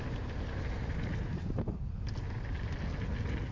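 Wind buffeting the camera microphone of a mountain bike moving fast down a dirt trail, over a steady rumble from the tyres with small rattles and clicks from the bike. The noise drops briefly about two seconds in.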